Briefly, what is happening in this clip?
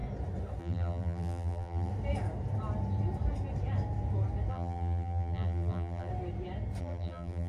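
Sapporo streetcar A1100 'Sirius' low-floor tram running, heard from inside the car: a steady low rumble of wheels on rail and running gear.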